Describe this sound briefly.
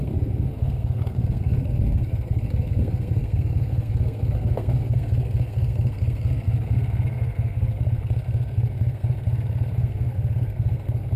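1968 Triumph Bonneville's 650 cc parallel-twin engine idling steadily at the kerb, with an even firing beat.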